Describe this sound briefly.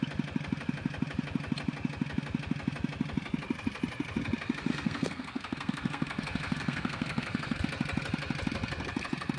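Single-cylinder Kubota RT140 diesel of a walk-behind tractor running with a rapid, even chugging beat while it drives the iron cage wheels through mud.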